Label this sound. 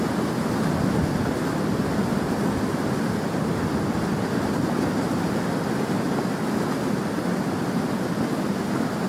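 waterfall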